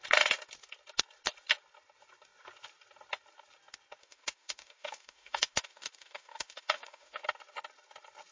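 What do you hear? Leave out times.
Small metal tools clicking, tapping and scraping on a dismantled chainsaw crankcase.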